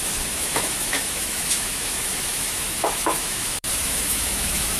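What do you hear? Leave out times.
Wooden spatula scraping and knocking in a frying pan as fried chicken hearts are scooped out onto a metal tray: several short, sharp knocks.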